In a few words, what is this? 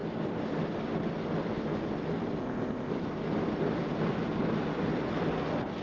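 background noise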